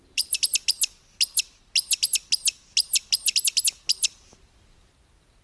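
Woodcock caller blown in quick clusters of sharp, high squeaks, about fourteen in four seconds, imitating the roding woodcock's 'tsiwick' call to lure a bird in.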